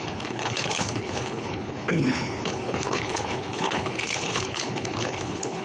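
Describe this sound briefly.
Stiff cardboard game-board sections being handled and lifted out of a plastic box insert: irregular light clicks and taps.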